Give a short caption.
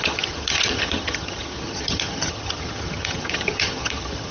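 Irregular small clicks, taps and brief rustles of hands handling small hard parts and packaging.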